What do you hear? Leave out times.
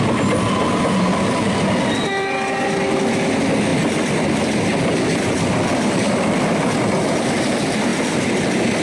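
Passenger trains running past: first a locomotive-hauled train rumbling across a bridge.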